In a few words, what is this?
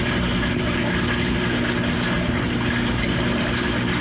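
ambient noise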